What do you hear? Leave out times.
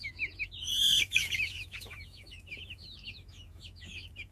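Small flock of young free-range chickens: faint, continuous high chirping and clucking.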